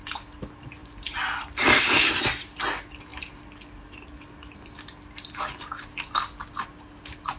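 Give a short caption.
Close-up wet eating sounds of a person gnawing and sucking sticky braised pork trotters: scattered bursts of lip smacking, sucking and chewing, with a faint steady hum underneath.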